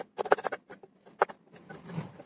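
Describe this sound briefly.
Kitchen knife finely chopping red onion on a wooden cutting board: quick, irregular taps of the blade on the wood, some in fast runs.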